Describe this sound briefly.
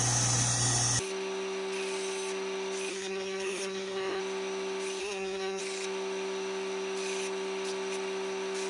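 Kalamazoo 1-inch belt sander running with a steady motor hum as the edges of a steel strip are deburred on the belt.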